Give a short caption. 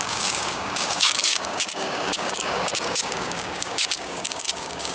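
Brown packing tape pulled off its roll and wound tightly around a plastic bag, the tape rasping as it unreels and the bag crinkling, in a continuous run of crackles.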